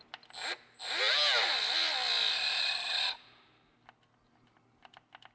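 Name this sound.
power tool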